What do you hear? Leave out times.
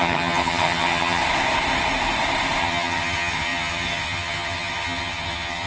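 Motorcycle riding: the engine note rises again and again as it accelerates through the gears.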